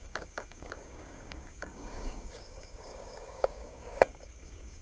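Steady high-pitched trilling of night insects such as crickets, with a scatter of short clicks and knocks, the sharpest about four seconds in.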